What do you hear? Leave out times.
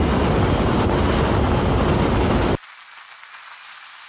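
175 hp outboard motor driving a boat at speed.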